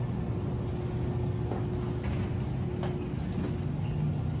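Steady mechanical hum of a large store's refrigerated display cases and ventilation, with a few faint clicks and one sharper knock about three and a half seconds in.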